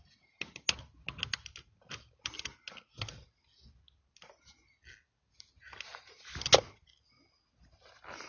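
Irregular sharp metallic clicks and taps of a metal pick working inside the oil pressure sensor port on the engine block, fishing for the sensor's screen filter. A louder scrape comes about seven seconds in.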